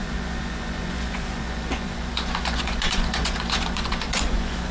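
Typing on a computer keyboard: a quick run of about a dozen keystrokes starting about two and a half seconds in, with one louder stroke near the end, over a faint steady hum.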